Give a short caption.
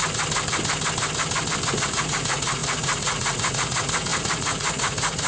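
Small double-acting oscillating-cylinder model steam engine running on compressed air: a rapid, even chuffing of exhaust puffs that gradually slows.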